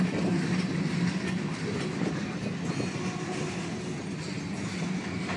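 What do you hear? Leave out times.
Covered hopper freight cars rolling past, steel wheels clicking over the rail joints, over a steady low hum.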